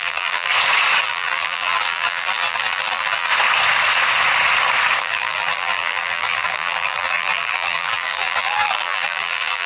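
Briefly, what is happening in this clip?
Theatre audience applauding, breaking out all at once and keeping up steadily.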